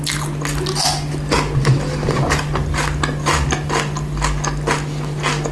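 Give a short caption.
Close-miked mouth sounds of eating french fries: chewing, soft crunches and wet smacks at an irregular pace.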